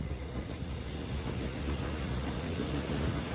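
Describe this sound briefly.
Electric train running on the tracks.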